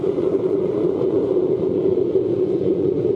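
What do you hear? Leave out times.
Barrel-type waste oil burner burning in its lighting-up stage on bike fuel and newspaper, with air forced in through a pipe by a 12-volt bilge blower: a loud, steady rush of flame and air with a steady hum.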